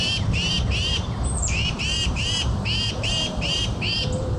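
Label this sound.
bird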